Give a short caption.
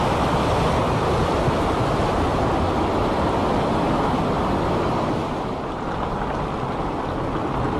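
A tiny mountain creek rushing steadily, a dense hiss of running water.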